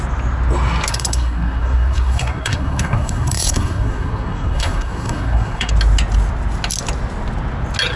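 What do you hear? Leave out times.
Hand socket ratchet clicking in irregular runs as bolts are driven into an LT1 water pump, over a steady low rumble.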